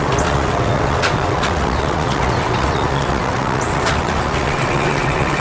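Steady low background rumble with a few faint clicks and thin, short high chirps scattered through it.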